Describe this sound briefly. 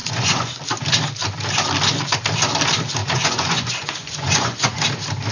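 LEGO Technic pneumatic engine running.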